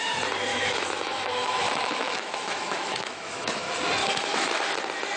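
Fireworks display: aerial shells bursting in quick succession with dense bangs and crackling, never pausing.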